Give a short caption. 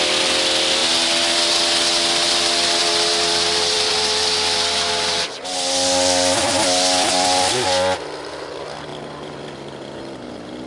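Small gasoline lawn-equipment engine running under load, its pitch wavering as it works. It breaks off briefly several times.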